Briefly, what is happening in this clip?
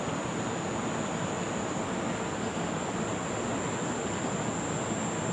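Steady rush of river water flowing past rocks, with an insect's thin, high, steady buzz on top.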